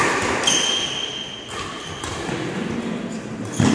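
Badminton doubles rally: sharp racket hits on the shuttlecock, the loudest right at the start and another near the end, with lighter knocks between. Just after the first hit there is a brief high squeak of shoes on the court.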